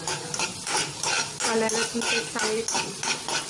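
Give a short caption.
Flat metal spatula stirring and scraping ginger-garlic paste frying in hot oil in a kadai.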